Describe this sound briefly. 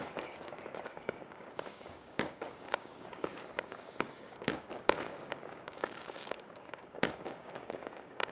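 Fireworks display.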